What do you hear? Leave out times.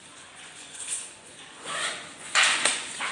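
Ballpoint pen writing on lined paper: scratchy strokes in several short spurts.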